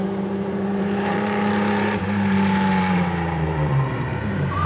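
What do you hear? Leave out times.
1950 Jaguar XK120's 3.4-litre twin-cam XK inline-six engine driven hard on a hill climb, growing louder as it approaches.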